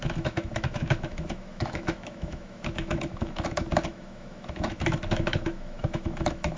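Typing on a computer keyboard: quick, irregular key clicks in short runs, with brief pauses about one and a half and three and a half seconds in.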